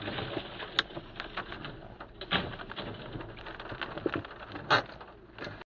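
A box van crashing onto its side on the road ahead, heard from inside a following car: steady noise with scattered knocks and clatter and two louder bangs, about two and a half and five seconds in. The sound cuts off abruptly near the end.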